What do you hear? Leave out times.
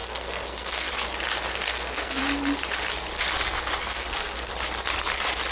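Plastic packaging of a deflated blow-up toy crinkling and rustling as it is opened by hand.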